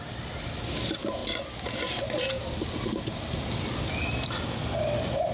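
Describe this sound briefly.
A metal spatula scraping and clicking against a steel cooking disc as shrimp and potatoes are scooped onto a plate.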